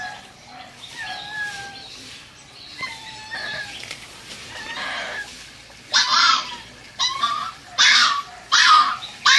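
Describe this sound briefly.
Small puppy crying while being bathed. First come a few thin whines that fall in pitch.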